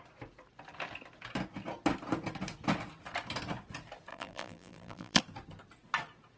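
Sheet-metal optical drive cage of a Dell Optiplex 3060 small-form-factor desktop being lowered and seated into the chassis: a quick run of metal clicks, scrapes and rattles, then a single sharp click about five seconds in.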